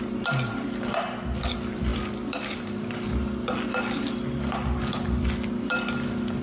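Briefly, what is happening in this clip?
A spoon stirring cooked peanuts in a glass bowl: the peanuts rattle and shift.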